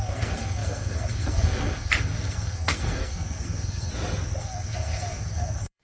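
Rural outdoor ambience: a steady high insect buzz with a few soft bird calls over a low rumble, and a couple of light clicks.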